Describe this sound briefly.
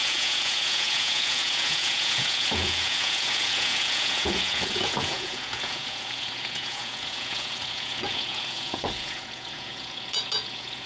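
Hot olive oil with garlic, chilli and bacon sizzling hard in a frying pan as salted pasta cooking water is poured in.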